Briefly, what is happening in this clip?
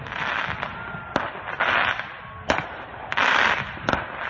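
Fireworks going off.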